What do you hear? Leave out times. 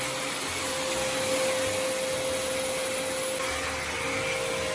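An electric motor running steadily, a constant hiss with one steady hum through it.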